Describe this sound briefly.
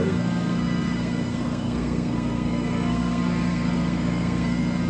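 CNC milling machine cutting an aluminium block.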